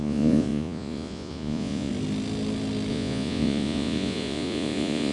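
Small model aircraft engine of the Super Buccaneer running steadily at low throttle as the plane taxis on the grass after landing.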